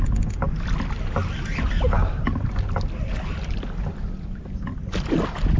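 Wind rumbling on the microphone over water lapping at a kayak, while a fishing reel is cranked against a hooked fish on a bent rod. Scattered sharp clicks, with a quick run of them about half a second in.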